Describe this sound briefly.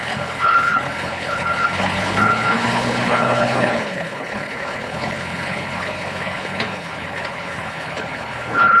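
2011 Case 580N backhoe's 4.5-litre four-cylinder turbo diesel running and revving up and down several times as the machine manoeuvres.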